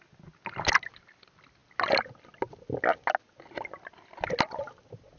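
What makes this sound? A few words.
water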